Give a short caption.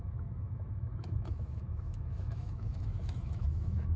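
Steady low road and tyre rumble inside the cabin of a 2023 VW ID.4 electric SUV rolling slowly, with no engine note, and a few faint clicks.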